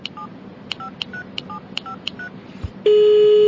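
A telephone number is dialed on a touch-tone phone: about nine quick two-tone key beeps. About two and a half seconds in, a steady ringback tone sounds for about a second while the call connects.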